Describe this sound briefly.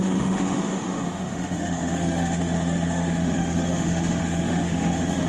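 Kubota DC-70 combine harvester running steadily while cutting rice: a continuous diesel engine hum with the mechanical noise of its cutting and threshing gear.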